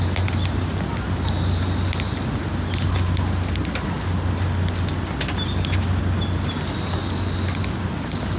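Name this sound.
wood fire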